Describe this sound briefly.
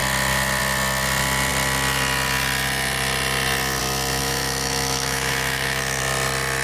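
Small electric motor running steadily: a continuous hum with a high whine over it.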